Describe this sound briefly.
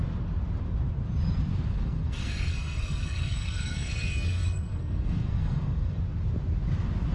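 Freight train of autorack cars rolling past, with a steady low rumble of steel wheels on rail. A few faint short squeaks.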